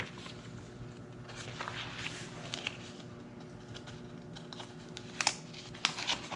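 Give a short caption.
Paper brochure and plastic sheet-protector sleeve rustling and crinkling as a folded brochure is handled and slid into a ring binder.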